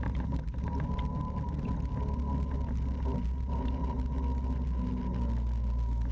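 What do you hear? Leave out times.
Can-Am Outlander 650 ATV's Rotax V-twin engine running under way over gravel, a steady deep drone with a steady high whine above it and small ticks of gravel under the tyres.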